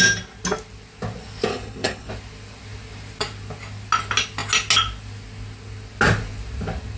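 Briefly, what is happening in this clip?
A metal spoon and a ceramic bowl clinking and knocking against a stainless steel mixing bowl as flour is tipped in and stirred: a string of separate sharp clinks.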